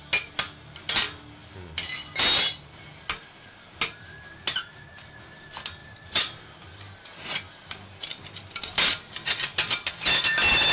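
A hand tool knocking, prying and scraping on the rusted cast-iron manifold and finned copper tubes of a corroded Raypak pool heater. The metal clinks and knocks are sharp and irregular, some ringing briefly. There are longer scraping runs about two seconds in and again near the end.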